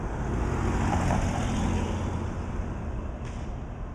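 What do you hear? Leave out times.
Road traffic: a car passes along the street.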